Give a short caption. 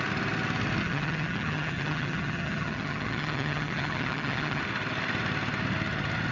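Single-cylinder diesel engine of a two-wheel power tiller running steadily while pulling a trailer loaded with rice sacks. The sound shifts abruptly a few times along the way.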